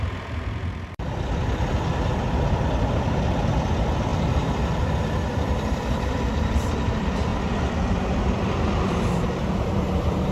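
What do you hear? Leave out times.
Semi truck's diesel engine running as the tractor-trailer rolls slowly past.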